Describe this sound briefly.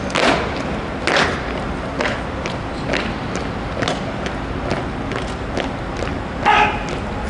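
A rifle-armed honour guard's drill on stone paving.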